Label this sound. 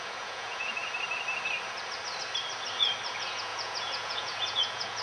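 river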